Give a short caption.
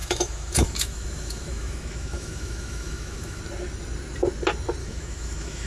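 Old Colligan flint striker scraped repeatedly at a pressure stove's burner.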